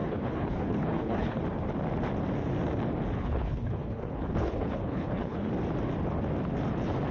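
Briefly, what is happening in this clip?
Wind buffeting the microphone in a steady low rumble, with the sea washing against the shore rocks underneath.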